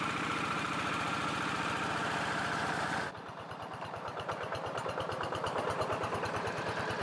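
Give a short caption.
Single-cylinder diesel engine of a two-wheel hand tractor running steadily with a rapid, even beat.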